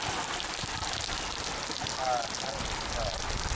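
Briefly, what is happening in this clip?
Outdoor ambience: a steady crackling hiss of many small ticks, with faint distant voices now and then.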